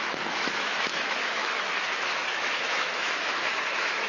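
Audience applauding, a dense steady clatter of claps.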